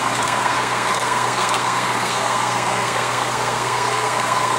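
Mobile crane's diesel engine running steadily.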